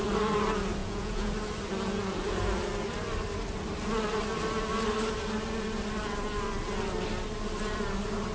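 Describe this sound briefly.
Many bees buzzing as they forage on corn tassels.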